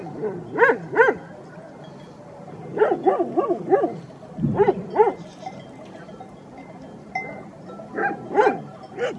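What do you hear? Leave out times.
Shepherd dogs barking in short bouts of several barks, with pauses between, during a territorial standoff between dogs.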